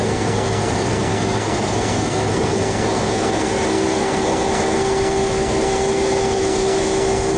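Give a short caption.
Bass boat's Yamaha outboard motor running at low speed with its pitch slowly creeping up.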